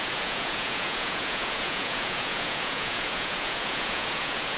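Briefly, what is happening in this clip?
Steady, even hiss: the amplified self-noise of an RC4560 dual audio op amp in a gain-of-101 test circuit, which reads about −77.5 dB on the noise meter.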